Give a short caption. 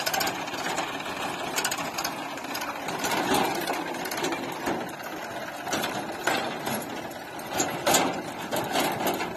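Heavy diesel engine running steadily.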